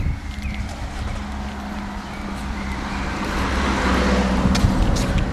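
Street sounds while walking: footsteps on stone paving over a steady low engine hum, with a rushing vehicle noise that swells about three and a half seconds in and then eases off, as a car passes.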